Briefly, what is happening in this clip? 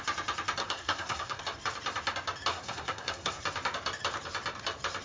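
Two metal spatulas rapidly chopping and tapping on the frosted steel cold plate of a rolled-ice-cream pan, mixing ice cream base as it freezes.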